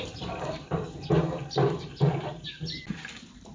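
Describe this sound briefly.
Hand-lever well pump being worked.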